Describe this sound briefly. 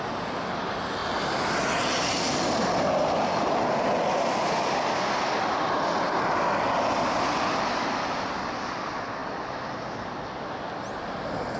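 Airbus A330-243 on final approach.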